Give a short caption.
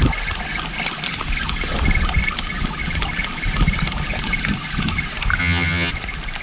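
Wind buffeting the microphone with an uneven low rumble, a faint steady whine and a few light ticks underneath.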